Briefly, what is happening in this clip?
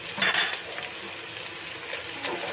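Sliced onions and whole spices sizzling in hot oil in a pot, with a spatula stirring and scraping.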